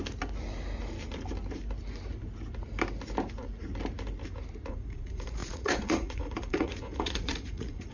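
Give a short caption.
Screwdriver working the screws of a plastic electrical terminal block, with scattered clicks, scrapes and rustling as the wires, the earth last, are loosened and pulled out.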